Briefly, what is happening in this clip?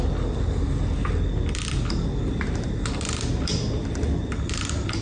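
Electric drill spinning a small-block Chevy's oil pump through the distributor hole to prime the oiling system, a steady low rumble. A few sharp ticks come at irregular moments.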